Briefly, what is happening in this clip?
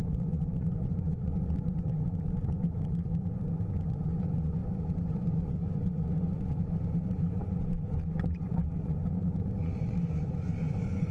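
Steady low rumble of wind buffeting the microphone of a camera riding on a moving bicycle.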